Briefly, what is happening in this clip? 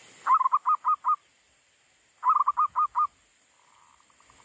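Caged decoy zebra dove (perkutut) cooing.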